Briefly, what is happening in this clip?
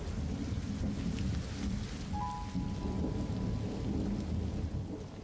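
Rolling thunder rumbling over steady, heavy rainfall.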